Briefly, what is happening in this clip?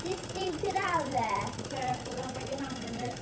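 Miniature spirit-fired brass toy steam engine running steadily with a fast mechanical chatter, under a few voices.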